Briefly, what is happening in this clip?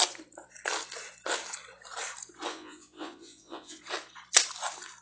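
Close-up wet chewing and crunching of raw lettuce leaves and spicy fried rice, in short irregular bursts with small clicks and smacks.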